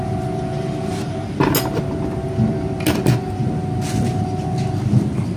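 Small hard objects clinking as they are handled: a pair of sharp clicks about one and a half seconds in and another pair about a second and a half later, over a steady hum.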